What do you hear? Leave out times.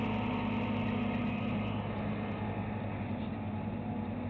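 John Deere 2256 combine harvester running steadily while harvesting soybeans, its engine and threshing machinery giving a continuous drone.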